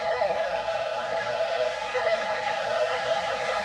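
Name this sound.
steam whistle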